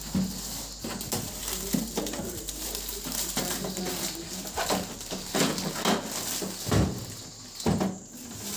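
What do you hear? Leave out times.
Clear plastic packing wrap crinkling and rustling as it is pulled off a new inkjet printer, with scattered clicks and knocks of hands on the printer's plastic body.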